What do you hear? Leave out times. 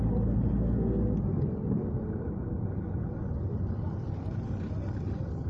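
A car driving slowly, heard from inside the cabin.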